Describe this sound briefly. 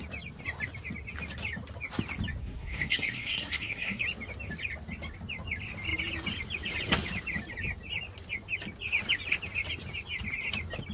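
A flock of young meat chickens and ducks peeping, many short high peeps overlapping without a break.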